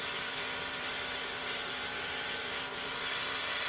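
Airbrush spraying dark green food colouring through a paper stencil: a steady hiss of air with the even hum of the airbrush's compressor running underneath.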